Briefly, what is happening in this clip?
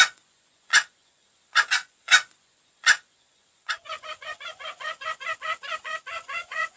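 Junglefowl clucking on a lure recording.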